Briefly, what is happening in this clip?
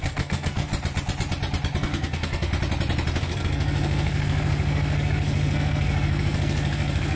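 Sawmill band saw running, its blade cutting lengthwise through a dry teak log.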